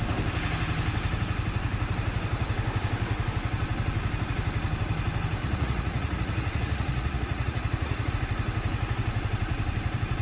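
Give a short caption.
Honda CBR300R's single-cylinder engine running steadily on the move, with no change in pace.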